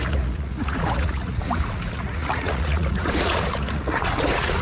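Shallow sea water splashing and sloshing in irregular surges over a steady low rumble.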